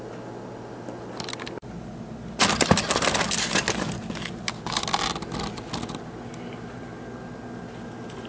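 Aluminium foil crinkling and rustling as a hand digs into a foil-lined takeout container of fries, for about three seconds starting around two and a half seconds in. A low steady hum sits underneath.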